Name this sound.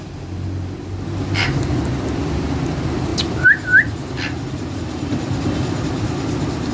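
parakeet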